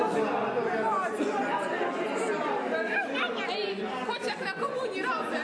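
Crowd chatter: many people talking at once in overlapping conversations, with a few high, rising voices past the middle.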